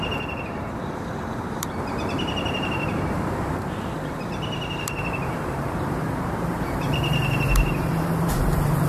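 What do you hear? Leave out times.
White-throated kingfisher calling from a perch.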